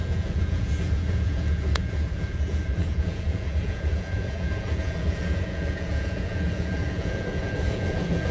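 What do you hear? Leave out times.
Canadian National mixed freight train's cars (covered hoppers, gondolas and tank cars) rolling steadily past over a grade crossing, a continuous rumble of wheels on rail, heard from inside a car.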